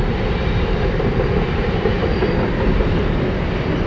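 Freight train of covered hopper cars rolling steadily across a steel trestle bridge: a continuous low rumble of wheels on rail.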